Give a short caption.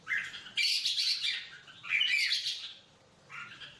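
Red-whiskered bulbuls singing.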